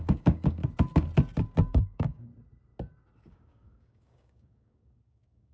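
A hand rapping on an upturned clear plastic storage tub, about a dozen quick knocks in two and a half seconds, then one last knock a little later, shaking isopods and their substrate out into the terrarium.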